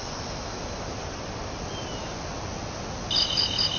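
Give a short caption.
Outdoor insect chorus: a steady high-pitched hiss.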